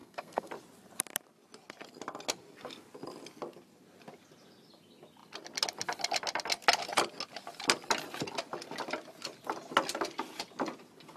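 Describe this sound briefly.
Wooden marionette dog clattering on wooden deck boards.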